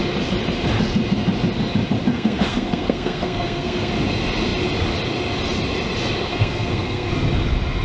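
Container wagons of a freight train rolling past at speed, the wheels clattering over the rail joints, loudest about one to two and a half seconds in. The last wagon goes by about seven and a half seconds in.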